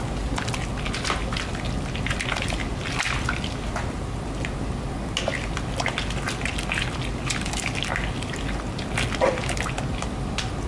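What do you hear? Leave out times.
A pan of boiling water bubbling, with scattered clicks and crackles as dried thin wheat noodles go in and are stirred with metal tongs.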